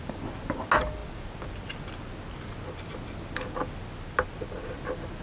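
A sharp click about a second in, then a few faint light ticks: a small metal workpiece and hand tool being handled.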